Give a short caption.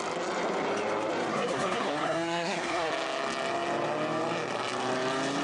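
Several rallycross Supercars' turbocharged four-cylinder engines running hard together, each rising in pitch as it accelerates and dropping back at gear changes, in repeated overlapping sweeps.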